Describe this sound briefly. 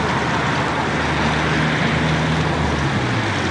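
Road traffic noise: a steady rush.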